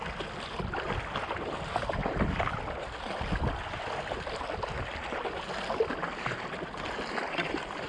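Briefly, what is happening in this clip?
Kayak paddles dipping and splashing at an irregular pace, with water lapping along the hulls and wind buffeting the microphone.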